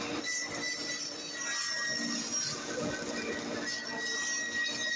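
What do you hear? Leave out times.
Bandsaw running and cutting lengthwise along a softwood board as it is pushed through by hand: a steady machine hum with rasping that swells and eases as the blade bites into the wood.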